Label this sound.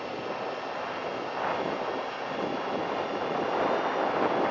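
RC plane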